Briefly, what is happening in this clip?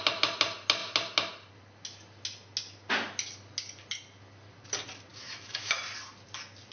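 Metal fork and spoon clinking and scraping against a ceramic bowl while mixing a thick fish-and-egg paste.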